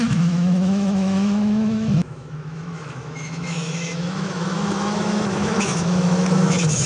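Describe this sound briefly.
Rally cars' engines revving hard through the gears on gravel stages, the pitch climbing and falling back with each gear change, over the hiss of tyres on loose gravel. The sound changes abruptly several times as one car's pass gives way to another.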